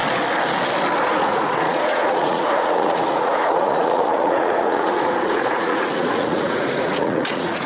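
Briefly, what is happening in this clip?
Skateboard wheels rolling steadily over asphalt, a continuous loud rolling grind, with a few short sharp clacks of the board.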